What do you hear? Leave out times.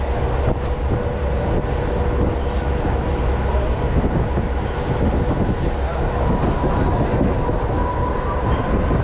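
Mumbai suburban electric local train running, heard from inside the carriage by an open barred window: a steady rumble of wheels on rails with a few clicks and a couple of thin, drawn-out wheel squeals.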